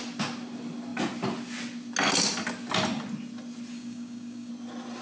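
Kitchen clatter: a handful of knocks and clinks from utensils, pans and a cutting board being handled on the counter, the loudest, ringing clink about one and a half seconds in. A steady low hum runs underneath.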